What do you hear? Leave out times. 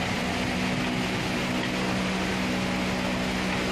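Steady mechanical hum with a low tone and a hiss, like a fan running, with a few faint clicks.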